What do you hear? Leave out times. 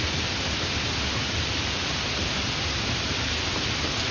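Steady, even hiss of rain and wet snow falling, with no separate drops or knocks standing out.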